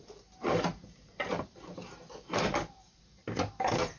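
A handful of short knocks and clunks as the bottom strip of an LED wall clock's frame is worked loose and pulled off the case.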